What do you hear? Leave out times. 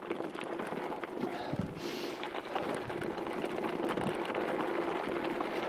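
Mountain bike descending rocky dirt singletrack: a steady crunch and rattle of tyres over loose stones, with frequent clicks and a few harder knocks from the bike. It is muffled by fabric rubbing on a phone microphone tucked into the rider's jersey.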